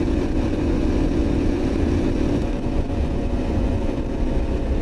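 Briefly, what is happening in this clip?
Motorcycle engine running steadily under way, over constant rushing noise.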